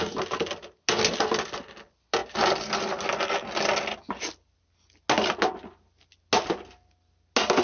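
Claw hammer beating the stainless-steel body of a slow cooker: flurries of rapid metallic blows in about six bursts with short pauses between them.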